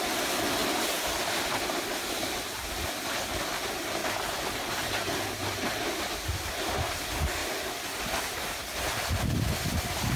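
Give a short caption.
Wind buffeting the microphone over a steady hiss of sliding across snow.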